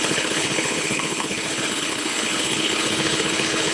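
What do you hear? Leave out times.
Electric hand mixer running steadily at high speed, its beaters whipping egg whites into stiff meringue in a glass bowl.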